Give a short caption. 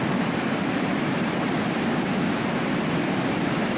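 Steady rushing outdoor noise, even and unbroken.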